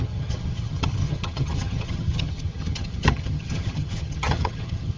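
Scattered light clicks and rustles as a hand handles a braided wiring loom in a car's engine bay, over a low steady rumble.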